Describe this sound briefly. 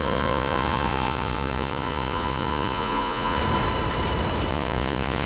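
Steady engine rumble and wind noise from a motorbike riding along a paved road.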